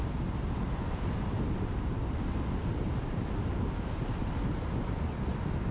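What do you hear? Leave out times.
Steady wind buffeting the microphone of an electric motorbike riding at road speed, a dense low rushing noise with no engine sound.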